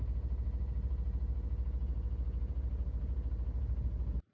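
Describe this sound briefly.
A boat engine running steadily while the sailboat motors out through the harbour, with a deep, even pulsing low in the sound.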